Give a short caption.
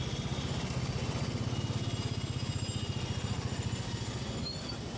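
Small motorbike engine running close by at low speed, a steady fast putter, while short horn beeps sound now and then from the surrounding traffic.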